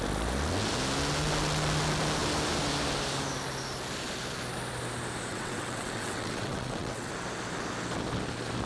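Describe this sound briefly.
Onboard sound of a radio-controlled Extra 330L model aerobatic plane in flight: its motor and propeller run loud under a heavy rush of wind on the onboard microphone.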